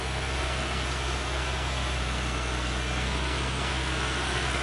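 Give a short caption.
Diesel engine of a heavily loaded Dongfeng logging truck running steadily as the truck crawls slowly along, with no change in revs.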